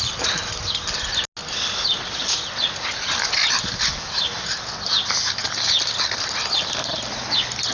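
Pekingese puppies playing, with scattered short high-pitched yips and squeaks.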